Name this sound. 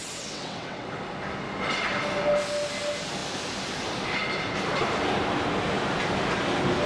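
factory machine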